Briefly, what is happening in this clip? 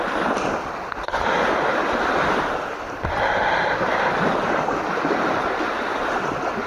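Strong gusty wind blowing over the microphone, with waves washing at the shore underneath.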